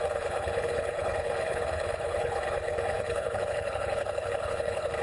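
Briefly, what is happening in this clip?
Adventure motorcycle engine running steadily at low speed on a gravel track, heard through a bike-mounted camera, with no clear revving.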